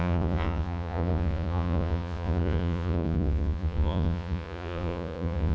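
Wind buffeting the microphone in a steady, low rumble, with indistinct voices faintly behind it.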